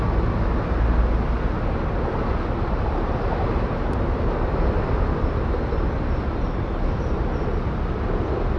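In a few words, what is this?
ambient noise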